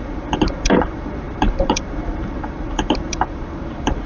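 Computer mouse clicking about a dozen times at irregular intervals, some clicks in quick pairs.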